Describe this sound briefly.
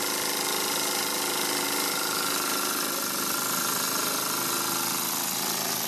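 Homemade single-cylinder steam engine running fast under steam, with a rapid mechanical rattle and hissing steam.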